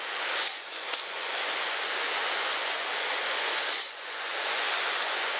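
Gullfoss waterfall's steady rush of falling water, an even hiss that dips briefly about half a second in and again about three and a half seconds in.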